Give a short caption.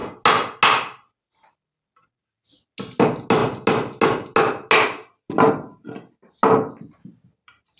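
Small hammer driving nails into the top board of a wooden box frame.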